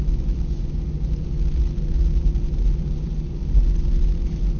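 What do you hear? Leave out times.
Airbus A320 cabin noise as the airliner rolls along the ground after landing: a steady low rumble of engines and wheels on the pavement, with a constant hum over it.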